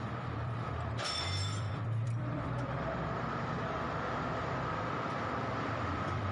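Steady low mechanical hum, with a brief high ringing sound about a second in.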